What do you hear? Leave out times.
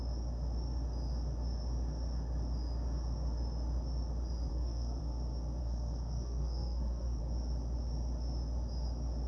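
Steady background noise: a strong low hum with a faint high-pitched trill pulsing evenly above it, like an insect's chirping.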